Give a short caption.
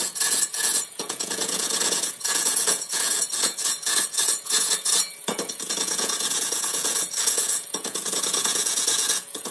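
A turning tool cutting a redwood blank on a large wood lathe: a continuous rough, rasping scrape broken by rapid, uneven catches and brief dips.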